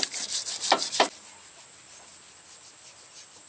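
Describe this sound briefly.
Steel wool scrubber rubbed hard and fast over the singed, charred skin of buffalo legs in a basin of water, a rapid rasping scrape of many quick strokes, scouring off the burnt hair and char.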